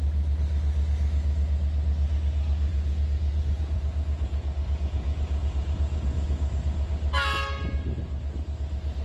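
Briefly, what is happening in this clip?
Diesel freight locomotive approaching along the track, over a steady low rumble.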